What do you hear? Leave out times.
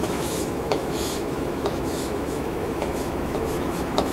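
Chalk drawing on a chalkboard: faint short scratching strokes, with a few light ticks as the chalk meets the board.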